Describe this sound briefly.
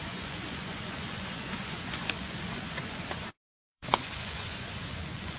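Outdoor forest ambience: a steady hiss with a few sharp clicks.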